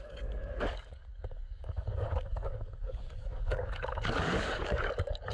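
Water sloshing and splashing as an inflatable boat capsizes, heard through a waterproof camera that goes under the surface, muffled for a few seconds, then comes back up. A louder burst of splashing about four seconds in.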